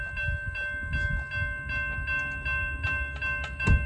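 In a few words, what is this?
crossing bell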